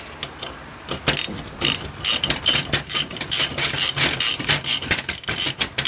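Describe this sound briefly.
Socket ratchet clicking rapidly as a 9 mm socket backs the power jet out of an Aisan two-barrel carburetor.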